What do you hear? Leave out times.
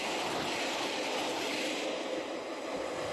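A short diesel multiple-unit passenger train passes close by at speed, with a steady rush of engine and wheel-on-rail noise.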